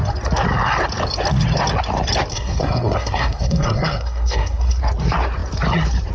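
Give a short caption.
Large Turkish shepherd dogs (Akbash) play-fighting.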